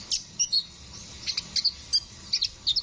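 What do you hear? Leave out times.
Male copper-throated sunbird (kolibri ninja) singing in long, rapid runs of sharp, high chirps and twitters with only short pauses.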